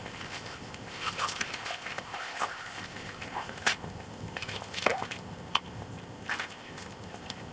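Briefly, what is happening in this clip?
Hands and small stranded fish splashing in a thin layer of muddy water: irregular splashes and sloshing as the fish are grabbed out of the mud.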